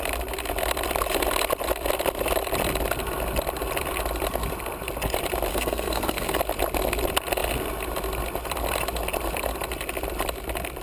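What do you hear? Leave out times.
Wind buffeting the microphone of a mountain bike's action camera, a steady loud rumble, mixed with the tyres running over a dry dirt singletrack and the bike rattling over the bumps.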